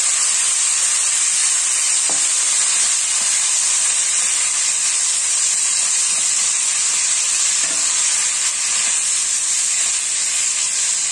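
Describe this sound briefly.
Raw chicken pieces sizzling loudly in hot oil in a nonstick wok with garlic and ginger, a steady hiss, with a few light clicks of a spatula stirring them.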